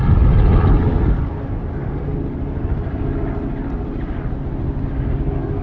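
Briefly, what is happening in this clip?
A steady engine drone holding an even pitch.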